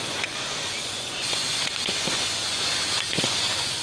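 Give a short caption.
Steady hiss with sharp crackles and pops, often in close pairs, from material smoking heavily on a small metal stand over a flame.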